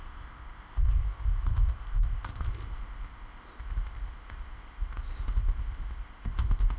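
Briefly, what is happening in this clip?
Typing on a computer keyboard: irregular runs of keystrokes with short pauses between them, each run carrying dull low thuds along with the clicks.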